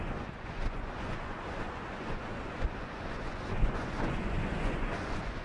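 Heavy wind buffeting the microphone of a helmet camera on a galloping horse, a rushing noise that swells and fades.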